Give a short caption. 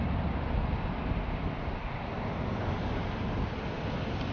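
Boeing 777-300ER's two GE90-115B turbofans at takeoff thrust as the airliner lifts off and climbs away.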